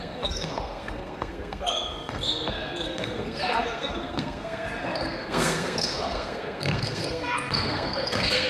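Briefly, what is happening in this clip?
Live basketball in a gymnasium: the ball bouncing on the hardwood floor and sneakers squeaking, over indistinct chatter from spectators, all echoing in the hall.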